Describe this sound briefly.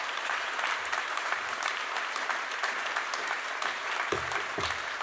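A large audience applauding steadily.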